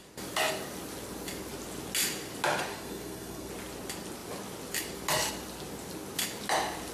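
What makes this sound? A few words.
pan stirring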